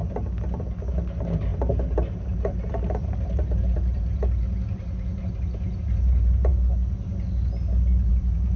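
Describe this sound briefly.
Low road rumble and scattered rattles and knocks of a boat riding on its trailer while towed behind a pickup truck, heard from the boat's deck.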